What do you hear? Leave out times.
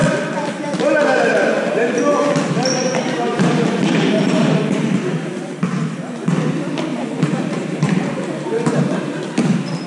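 Basketball being dribbled and bounced on an indoor sports-hall floor during play, with raised voices calling out over it in the hall.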